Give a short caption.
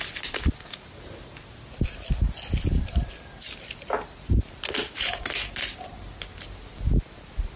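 Hands handling small plastic containers of slime add-ins: scattered taps and clicks on plastic.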